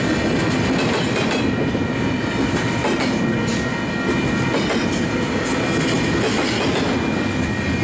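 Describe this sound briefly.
Loaded double-stack intermodal container cars rolling past at speed: a steady rumble of steel wheels on rail with clacking over rail joints and a thin, steady high whine above it.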